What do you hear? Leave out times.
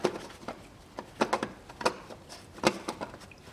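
Oil filter housing cap being screwed onto the engine by hand: irregular small clicks and scrapes as it is threaded and turned.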